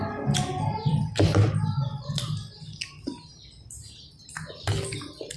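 Close eating sounds of fresh pineapple: wet chewing and lip smacks, with fingers handling pieces of fruit in a bowl. Irregular sharp clicks, quieter for a second or so midway.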